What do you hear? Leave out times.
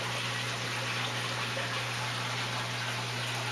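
Aquarium filter running: a steady rush of moving water over a low, steady hum.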